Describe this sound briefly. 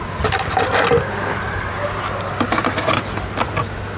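Scattered knocks, taps and scrapes of hive parts as a top feeder and cover board are set onto a small mini-plus beehive.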